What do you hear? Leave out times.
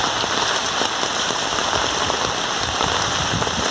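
Steady rain falling, an even hiss with scattered individual drop hits.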